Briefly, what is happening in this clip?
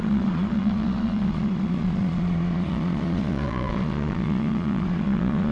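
Suzuki Raider R150 Fi's single-cylinder four-stroke engine running while riding.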